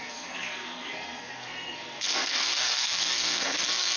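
Wire-feed welder arc struck on steel about two seconds in, hissing and crackling steadily as a weld is laid, with a brief dip partway through.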